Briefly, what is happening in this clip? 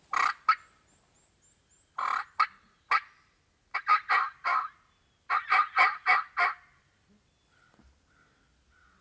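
Wild turkey calling.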